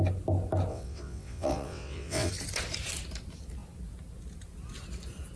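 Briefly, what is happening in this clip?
Handling of construction paper and a glue stick on a wooden table.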